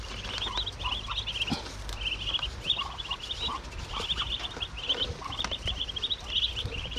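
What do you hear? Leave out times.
Dense, continuous chorus of rapid high-pitched peeping from many baby fowl, with a few lower calls scattered through.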